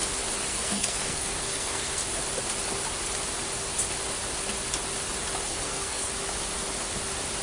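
Steady rain, an even hiss with scattered drop ticks, the sharpest about three and a half seconds in. A faint steady hum runs underneath.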